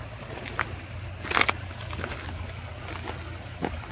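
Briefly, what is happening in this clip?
A steady low hum.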